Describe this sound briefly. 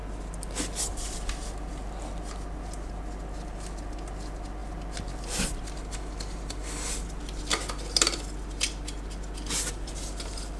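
Irregular metallic clicks and clinks of hand tools working on the alternator mounting bolts in an engine bay, some in short quick runs, over a low steady hum.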